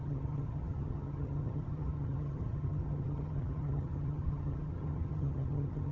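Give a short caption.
Steady low road and engine rumble of a car driving at highway speed, heard from inside the car.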